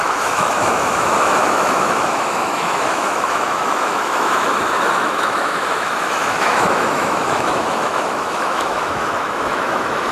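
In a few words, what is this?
waves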